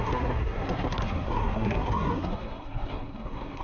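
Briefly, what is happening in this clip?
Riding noise of an Altis Sigma electric dirt bike on a loose dirt trail.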